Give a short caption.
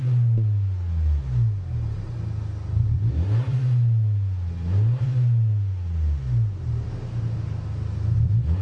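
2017 Honda Civic exhaust through aftermarket Carven TR mufflers with burnt tips, the engine revved in short blips again and again, each rising and falling in pitch.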